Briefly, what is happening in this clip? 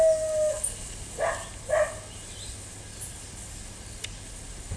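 An animal calls a few times: a short note.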